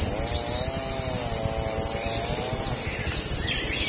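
Steady high-pitched chorus of crickets and other insects, with a faint wavering tone over roughly the first three seconds.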